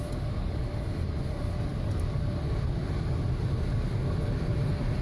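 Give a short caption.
Car wash air dryer blowers heard from inside the car: a loud, steady rush of air.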